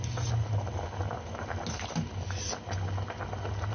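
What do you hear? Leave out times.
Soup bubbling at a rolling boil in a stainless-steel pot on a gas burner, over a steady low hum.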